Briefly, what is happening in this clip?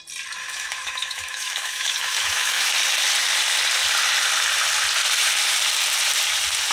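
Marinated chicken sizzling as it goes into hot mustard oil in a kadai.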